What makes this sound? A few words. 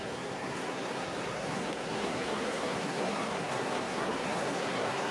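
stream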